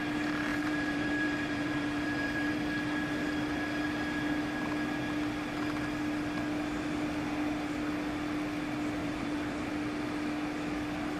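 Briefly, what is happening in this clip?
Steady drone of a Bombardier CRJ regional jet's engines at taxi power, with a constant low hum throughout and a faint higher whine that comes and goes.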